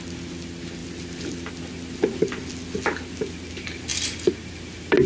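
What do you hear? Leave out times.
Hands handling quilted cotton fabric with a metal D-ring and a sewing clip.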